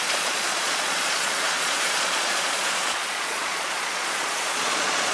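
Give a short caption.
Heavy rain and floodwater rushing down a city street make a steady hiss.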